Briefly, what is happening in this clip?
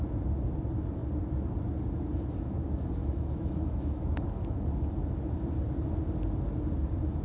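Steady low rumble of a car on the road, heard from inside the cabin.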